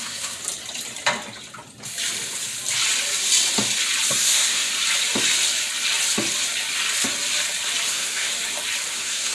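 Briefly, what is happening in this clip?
Kitchen faucet running into a stainless steel pot while black beans are rinsed in it.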